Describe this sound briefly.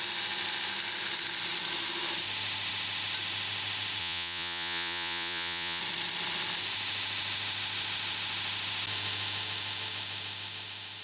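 Electric belt grinder running, its abrasive belt grinding the steel of a knife blank made from an old file: a steady grinding hiss over the low hum of the motor.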